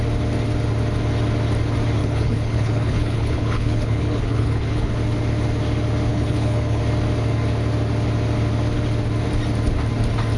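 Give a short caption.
Cummins ISL9 diesel engine of a Nova Bus LFX city bus heard from inside the cabin, holding a steady drone with road and body noise as the bus drives along.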